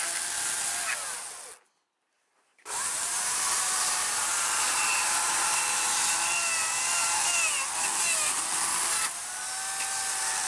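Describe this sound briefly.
Dolmar electric chainsaw cutting into beech wood.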